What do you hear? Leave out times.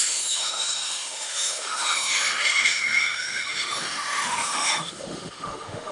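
Belt grinder grinding rust off a steel sword blade: a loud abrasive hiss with a high ringing whine from the steel on the belt.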